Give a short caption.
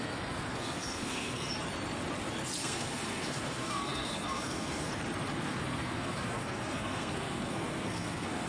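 Hot oil sizzling steadily in a large wok as battered fritters deep-fry, over a constant background hum of road traffic.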